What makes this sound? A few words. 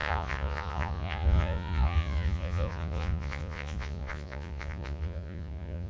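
baseball crowd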